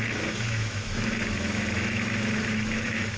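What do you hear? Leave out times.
Air-cooled Volkswagen flat-four engine running while the car is driven, heard close up from inside its engine bay.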